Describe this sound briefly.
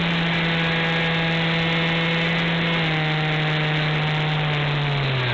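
Radio-controlled model airplane's motor and propeller, heard close up from an onboard camera, running steadily.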